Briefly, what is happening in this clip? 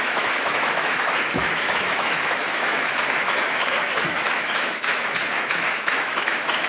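An audience applauding: steady, dense clapping from many hands.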